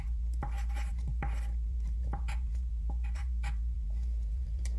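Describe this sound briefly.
Pencil writing on paper on a wooden tabletop: a run of short, irregular scratches and taps as numbers are written out. A steady low hum sits underneath.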